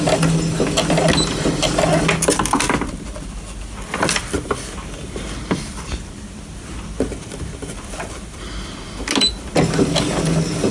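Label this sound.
sewing machine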